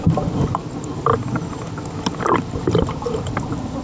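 Underwater water noise picked up through a waterproof camera housing, with scattered sharp clicks and two short, louder bursts, one about a second in and one in the middle.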